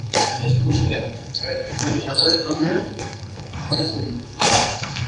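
Badminton rackets hitting a shuttlecock in a rally, sharp cracks every second or so, the loudest about four and a half seconds in. Between hits, short high squeaks of shoes on the court floor.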